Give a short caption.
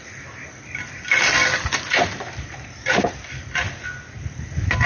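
Irregular scraping, rustling and knocks of a long-handled hand tool gathering cut weeds and pitching them onto a loaded wheelbarrow.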